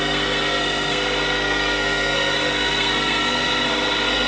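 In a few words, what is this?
espresso machine pump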